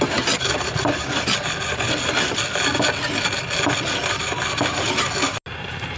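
Chinese cleaver slicing raw beef on a thick wooden chopping board: five sharper knocks of the blade on the wood at uneven intervals, among lighter cutting and scraping sounds.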